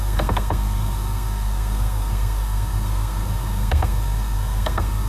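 Computer mouse clicks: a quick cluster about half a second in, a sharper single click at about four seconds, and a pair near five seconds, over a steady low electrical hum.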